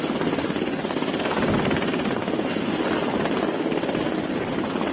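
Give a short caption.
Navy Seahawk helicopter's rotors and turbine engines running steadily while it hovers with a slung cargo load during vertical replenishment.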